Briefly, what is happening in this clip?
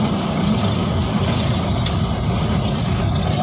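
Steady running noise inside a Manila LRT Line 1 light-rail car in motion between stations, with people talking in the carriage.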